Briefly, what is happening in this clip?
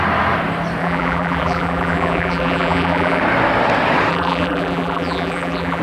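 Motor traffic noise: a steady engine hum and road noise from vehicles moving along a town street. The hum shifts a couple of times.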